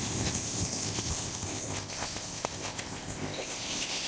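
Marinated lamb chops sizzling on a hot charcoal grill: a steady hiss with a couple of faint crackles.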